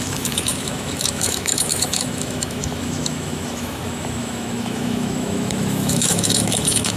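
Spinning reel being cranked, giving spells of light metallic clicking about one and a half seconds in and again near the end.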